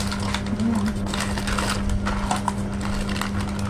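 Plastic strips of laundry-soap sachets rustling and crinkling in quick irregular clicks as they are handled and unfolded. A steady low hum runs underneath.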